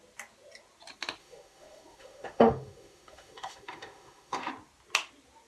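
Kitchen handling noises: a scattering of light clicks and knocks as a bottle is set down and a glass spice jar with a metal cap is lifted from a rotating spice carousel, with one sharper knock about two and a half seconds in.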